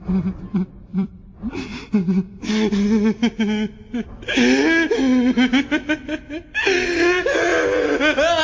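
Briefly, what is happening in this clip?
A man laughing maniacally.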